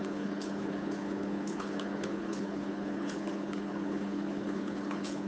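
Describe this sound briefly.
A low, steady machine hum with two low tones runs throughout. Over it come scattered light clicks and scrapes from a metal cake scraper smoothing whipped-cream frosting on a square cake and its foil cake board.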